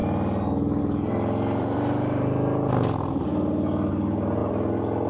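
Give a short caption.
2017 Harley-Davidson Road Glide Special's Milwaukee-Eight V-twin engine and exhaust running on the move, heard from the rider's seat.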